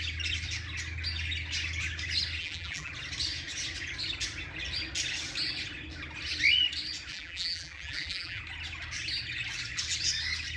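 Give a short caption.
Caged cockatiels chirping and squawking in a dense, continuous chatter.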